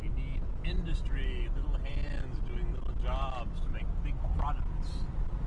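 Car driving at highway speed, heard from inside the cabin: a loud, steady low rumble of road and engine noise, with voices talking over it at times.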